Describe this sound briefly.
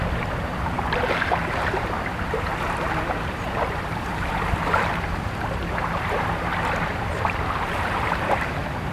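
Calm sea water lapping and trickling gently at the shore in small irregular splashes, over a low steady hum.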